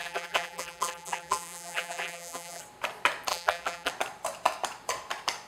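Wire whisk stirring dry flour and sugar in a stainless steel mixing bowl, its wires clicking and scraping against the metal in a quick, uneven series of ticks.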